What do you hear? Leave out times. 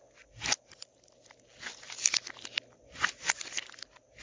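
Glossy slime being squeezed and kneaded by hands in a glass dish, crackling and popping as air pockets burst.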